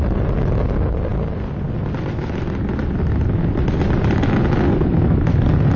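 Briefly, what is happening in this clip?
Space Shuttle launch noise during ascent, from the solid rocket boosters and three main engines burning.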